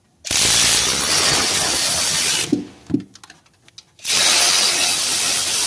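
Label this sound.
power ratchet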